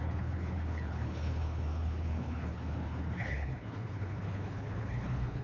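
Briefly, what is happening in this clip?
A hot rod's engine revs up and pulls away, its pitch climbing with a break at each gear change.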